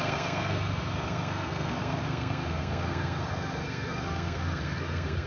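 A motor engine running steadily, a low even hum with no change in pace.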